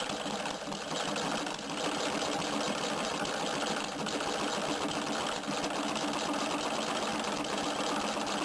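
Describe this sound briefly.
Small hobby-built Atkinson differential four-stroke model engine, air-cooled, running with a steady, rapid mechanical clatter.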